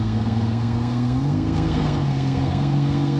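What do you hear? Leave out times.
Aerobatic plane's piston engine and propeller heard from inside the cockpit, running steadily at high power.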